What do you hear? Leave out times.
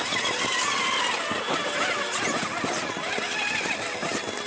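Traxxas Summit RC truck's electric drivetrain whining, the pitch rising and falling with the throttle, with its steel tire chains clinking and knocking as it climbs through snow.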